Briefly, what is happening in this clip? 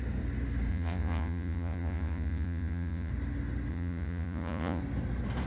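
Caterpillar hydraulic excavator's diesel engine running steadily while it digs soil, with a few sharp knocks scattered through.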